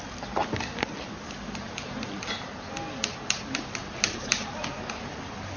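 A farrier's hammer tapping horseshoe nails into a horse's hoof: a series of irregular, sharp light taps.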